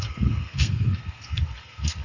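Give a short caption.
Wind buffeting a phone's microphone.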